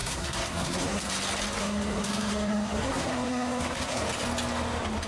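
Rally car engine running hard, heard from inside the cabin, its note holding and then jumping to a new pitch several times. Many short clicks and rattles from gravel on the stage road come through over it.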